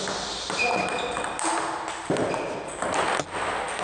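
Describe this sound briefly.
Table tennis multiball drill.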